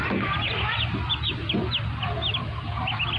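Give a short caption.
A brood of newly hatched ducklings peeping constantly, many short, high calls overlapping. A low steady hum runs underneath.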